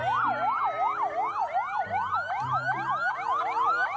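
Ambulance siren sounding: a fast rising-and-falling wail, about three sweeps a second, with a second tone gliding slowly beneath it.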